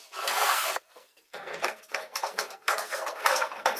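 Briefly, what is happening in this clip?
Irregular knocking, clicking and rubbing as plastic pipe, plywood parts and hoses are handled, set on a barrel and fitted together. No motor runs.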